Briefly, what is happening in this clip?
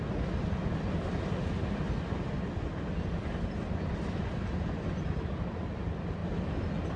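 Freight train of covered grain hopper cars rolling slowly past: a steady low rumble of wheels on rail.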